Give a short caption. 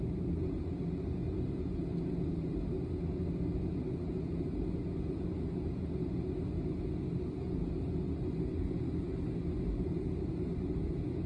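Inside the cabin of a jet airliner taxiing: a steady low rumble of the engines at taxi power and the aircraft rolling along the taxiway.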